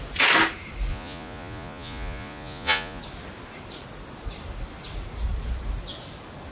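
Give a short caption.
Protective film being peeled off a small acrylic lens: a few sharp clicks.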